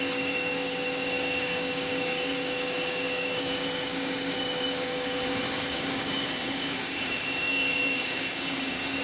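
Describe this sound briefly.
Spindle of an Okuma MB-5000HII horizontal machining centre running at a steady high speed: a constant high whine with several steady tones over an even hiss.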